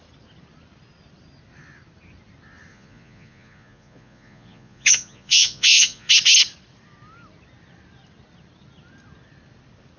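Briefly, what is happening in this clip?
Black francolin calling.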